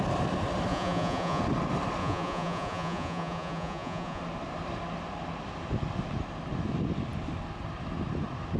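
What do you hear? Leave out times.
MÁV M41 'Csörgő' diesel-hydraulic locomotive running with a passenger train past.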